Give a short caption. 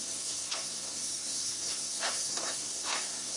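Chopped onion and ginger-garlic paste sizzling in hot oil in a non-stick frying pan, a steady hiss.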